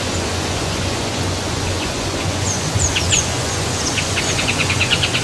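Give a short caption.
Steady wind in the trees, with small birds chirping over it: a quick series of short high chirps early on.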